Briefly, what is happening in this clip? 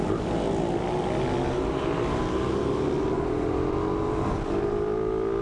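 Suzuki Raider R150 Fi motorcycle engine under way, its pitch climbing and dropping back several times as it accelerates and shifts through the gears, over a steady rush of wind and road noise.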